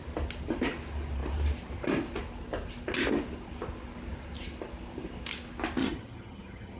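Kittens' paws thumping on a wooden floor as they jump at and land after a wand toy: a string of irregular thuds, four louder than the rest.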